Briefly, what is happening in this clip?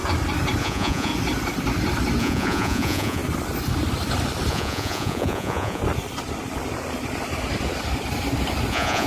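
Heavy excavator diesel engines running steadily, with scattered sharp clanks and knocks from the machines' buckets and rock.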